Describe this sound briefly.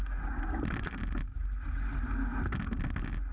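Sweep-oar rowing shell under way: oars knocking in their gates and seats rolling on their slides, repeated with the strokes, over water rushing along the hull that swells and fades. A steady low rumble of wind runs under it all.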